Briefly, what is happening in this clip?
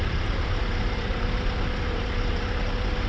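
Diesel engine of a Nissan NT400 Cabstar boom-lift truck running steadily, with irregular low wind rumble on the microphone.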